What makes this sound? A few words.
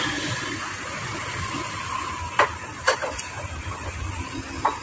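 metal tool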